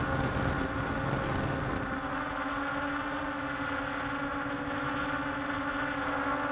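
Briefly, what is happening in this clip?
Walkera Scout X4 quadcopter's four brushless motors and propellers whining steadily in flight, picked up by the camera on the aircraft itself, several steady tones over a rushing hiss.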